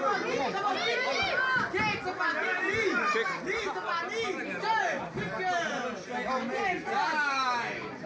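Several voices talking and calling out over one another, with no pause.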